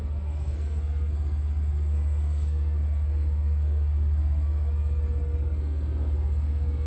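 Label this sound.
crossing bell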